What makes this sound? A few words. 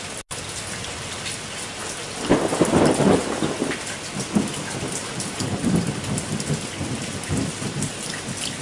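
thunderstorm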